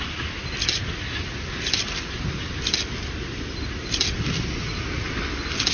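Low, steady rumble of an SM42 diesel locomotive approaching from a distance, with short, high rasping chirps about once a second.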